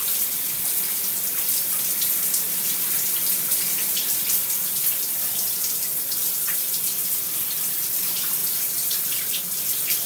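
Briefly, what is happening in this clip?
Shower spray running steadily, water falling on a person and spattering on the tiled stall, with many small splashes.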